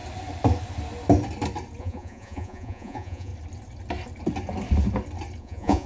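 Water running down a bathroom vanity sink's pop-up drain, with several short clicks and knocks as the pop-up rod and its linkage are worked.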